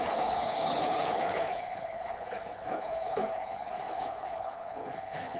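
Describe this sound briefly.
Toy truck pushed across a tiled floor.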